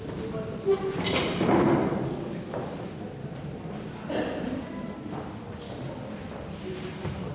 Zürich, Semper Aula ETH, Schweiz - Raumklang und Ansprache
In Gedanken an das Massaker in Srebrenica. Vor dem Konzert von Maria Porten "11. Juli 95 Srebrenica.